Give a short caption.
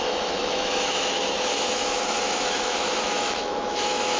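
S-Bahn train running along the track, heard from the driver's cab.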